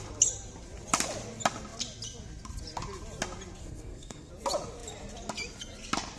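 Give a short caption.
Frontón rally.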